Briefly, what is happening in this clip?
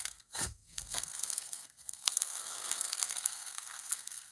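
Floam slime packed with small foam beads being stretched, pulled apart and squeezed by hand, giving a dense, irregular crackling and crunching.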